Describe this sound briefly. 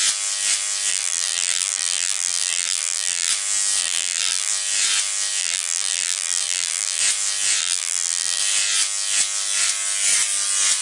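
A 30,000-volt electric arc crackling and buzzing steadily between the two upright wires of a Jacob's ladder, with a steady whine underneath.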